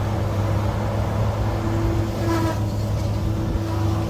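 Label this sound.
engine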